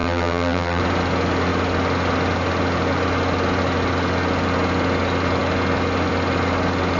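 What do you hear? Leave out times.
An 8mm film projector running steadily, its motor and fan giving an even hum and whir.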